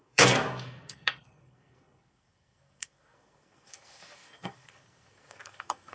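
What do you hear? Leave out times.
Five shots from a .308 AR-10-type carbine with a 16-inch barrel and a Battle Comp muzzle brake, each a sharp report with a ringing tail.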